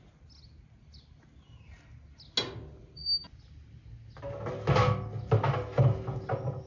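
Metal baking tray clanking and scraping as it is slid into the steel oven of a wood-burning stove: one sharp clank about two and a half seconds in, then a run of ringing metallic knocks and scrapes from about four and a half to six and a half seconds. Birds chirp repeatedly in the first couple of seconds.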